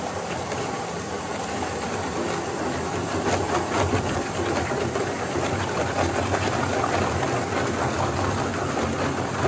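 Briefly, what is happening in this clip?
GENOX GCV600 combo shredder-granulator running under load, its cutter shafts crunching through plastic scrap: purge lumps and tangled strands.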